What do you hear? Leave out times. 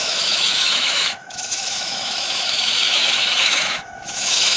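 Turning tool cutting a spinning segmented wood blank on a lathe: a rough scraping hiss in repeated passes, broken by many short gaps as the tool comes off the wood. The lathe motor hums steadily underneath.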